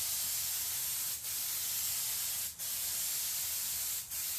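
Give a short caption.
Compressed-air paint spray gun run at low working pressure, giving a steady hiss of air and paint. The hiss is broken by many brief stops as the trigger is let off between passes.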